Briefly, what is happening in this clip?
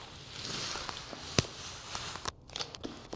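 Footsteps and handling noise: scattered light taps and rustles over a faint low hum.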